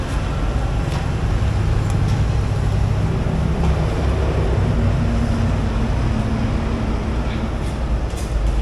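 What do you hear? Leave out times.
Steady low background rumble.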